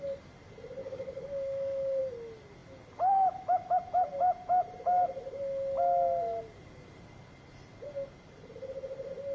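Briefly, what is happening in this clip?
Bangkok zebra dove (perkutut) singing.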